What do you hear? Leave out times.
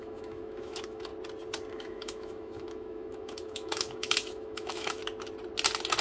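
A shiny metallised protective bag crinkles and rustles as a laptop is worked out of it. Scattered light crackles come first.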